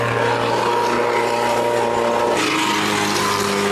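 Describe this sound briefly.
Walk-behind lawn mower motor running steadily while mowing grass.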